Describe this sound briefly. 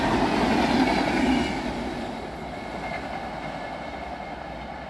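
Indian Railways express train of LHB coaches passing at speed, its wheels clattering on the rails.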